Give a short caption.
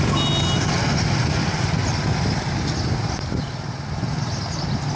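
Motorbike and road traffic noise, steady and loud.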